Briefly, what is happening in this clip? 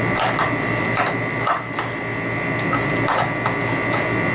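Screwdriver backing out the steel faceplate screw of a mortise lock.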